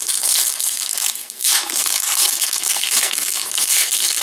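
Foil wrapper of a Panini Prizm trading card pack being torn open and peeled apart by hand: a dense run of crinkling, crackling rustles, with a short lull about one and a half seconds in.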